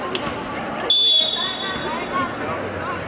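Volleyball referee's whistle blown once, a single steady shrill note lasting about a second, over the chatter and noise of the arena crowd.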